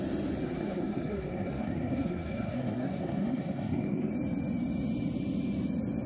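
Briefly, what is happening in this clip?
DIY waste oil burner firing a long flame, with a steady, loud rushing noise of burning oil and forced air that holds even throughout.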